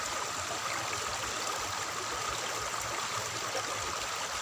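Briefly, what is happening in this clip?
Water flowing and trickling along a concrete irrigation channel, a steady, even rush of running water.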